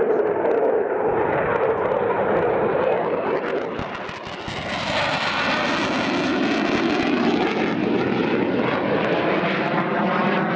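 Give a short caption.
Eurofighter Typhoon's twin EJ200 jet engines running loud and steady through a display pass.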